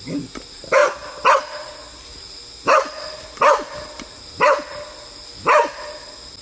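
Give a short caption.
A corgi-Labrador mix dog barking at a frog in the pool: six sharp single barks.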